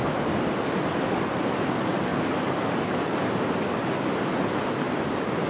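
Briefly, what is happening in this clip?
Steady rush of river water flowing fast over rapids.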